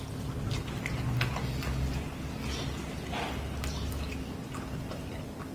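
People chewing food close to the microphone, with mouth sounds and scattered light clicks of cutlery.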